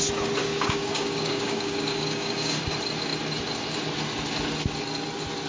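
South Bend metal lathe running under power with the half nut engaged on the lead screw: a steady mechanical whir of several tones from its gearing, with a light click about every two seconds.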